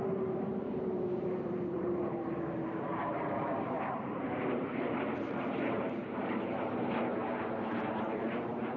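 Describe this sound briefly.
Jet aircraft flying low overhead, a pair of them: a loud engine roar with a whining tone that slowly falls in pitch as they pass.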